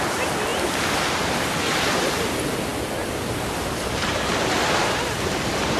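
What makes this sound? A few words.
waves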